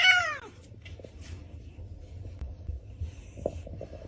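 A grey cat gives one loud, drawn-out meow that rises and then falls in pitch and sounds like "out!". It comes right at the start, with a low rumble running underneath.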